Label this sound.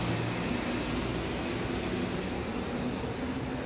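traffic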